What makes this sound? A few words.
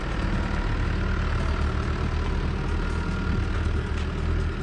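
backhoe engine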